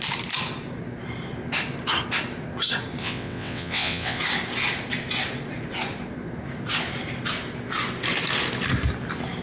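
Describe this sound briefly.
A dog crunching and chewing crispy puffed cinnamon twists, many short irregular crunches and clicks in clusters, with a faint steady hum underneath.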